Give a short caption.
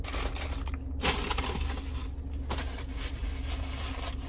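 Steady low hum inside a car's cabin while a man chews a chicken sandwich.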